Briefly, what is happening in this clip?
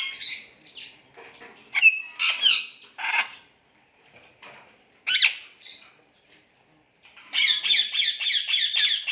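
Pet parrots squawking and chirping in short separate calls.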